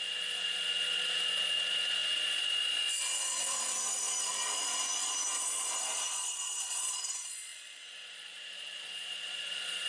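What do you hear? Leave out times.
Power saws cutting pine boards.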